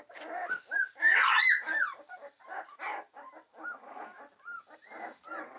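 Young American Pit Bull Terrier puppies whimpering and squeaking in many short cries, with one louder cry about one and a half seconds in.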